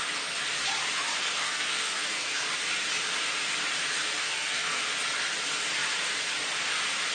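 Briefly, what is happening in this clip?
Shower running, its water spray making a steady high hiss.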